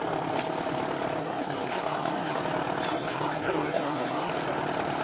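Engine of the heavy vehicle pulling the wreck from the bog, running steadily at high revs under load.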